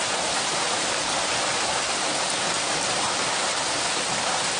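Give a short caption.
Steady rain falling, an even hiss with a few faint taps mixed in.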